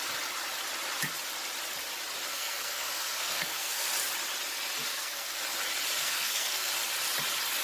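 Bean sprouts and pork sizzling in a hot frying pan, stirred with a wooden spatula that knocks lightly against the pan a few times.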